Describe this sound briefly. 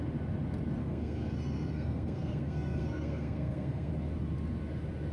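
Steady roar of a jet airliner's turbofan engines heard in the cabin from a seat beside the engine during the climb after take-off, a low rumble with a faint steady hum.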